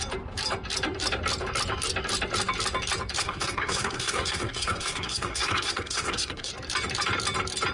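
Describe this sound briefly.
Socket ratchet clicking in quick runs as the two 18 mm caliper bracket bolts are backed out.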